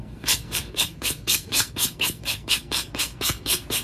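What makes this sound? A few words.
nail buffer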